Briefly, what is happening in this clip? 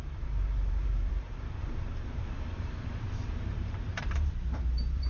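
Inside the cab of a Scania S500 truck on the move: a loud, steady low rumble of engine and tyres on a wet road, dipping briefly in level several times.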